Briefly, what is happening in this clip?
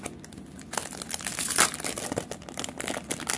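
Foil wrapper of a Magic: The Gathering booster pack crinkling and being torn open.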